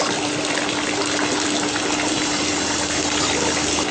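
Water dripping and splashing into a pool from a steel diving cage being hoisted out of it, over a steady hum.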